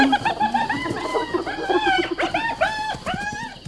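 Spotted hyenas calling while feeding on a kill: a rapid run of short, arching, high-pitched squeals and whoops, with lower quick staccato giggling notes underneath. These are the excited calls of a pack competing over a carcass.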